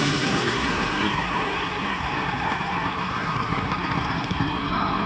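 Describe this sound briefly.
1970 Suzuki T125's two-stroke twin engine, running soon after a cold start.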